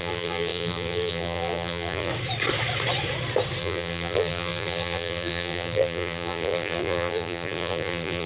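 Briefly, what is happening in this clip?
Food cooking in a pan with a steady sizzling hiss while it is stirred.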